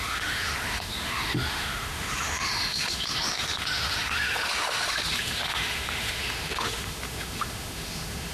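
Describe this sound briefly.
Songbirds singing, with many chirps and trills overlapping, and a few sharp clicks in between.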